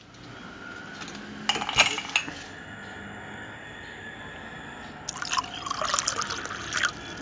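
Liquid sounds over a steady background hiss: a few sharp clinks about two seconds in, then a stretch of splashing and pouring between about five and seven seconds.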